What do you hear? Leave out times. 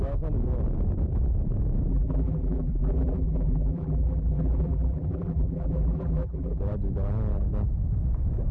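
Wind buffeting the microphone on a small boat in choppy open water.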